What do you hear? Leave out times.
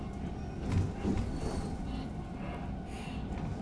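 Taiwan Railways EMU600 electric multiple unit running, heard from inside the carriage: a steady rumble of wheels on rail with a constant hum.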